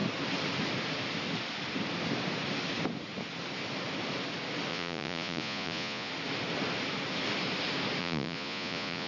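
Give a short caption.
Tropical-storm wind and heavy rain: a loud, steady rushing noise, with wind buffeting the microphone.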